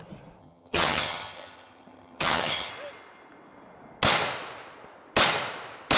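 Five gunshots at uneven intervals, each with a long ringing tail. Thin lingering tones after several shots fit steel targets ringing on hits.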